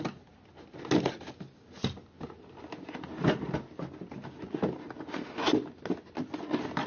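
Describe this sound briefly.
A car speaker's box and packaging being opened and handled by hand: irregular rustling and crinkling with scattered knocks.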